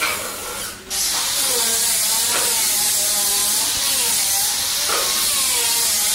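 Corded electric hand drill boring into plywood, starting about half a second in; its motor pitch sags and recovers several times as the bit bites, over a steady high hiss.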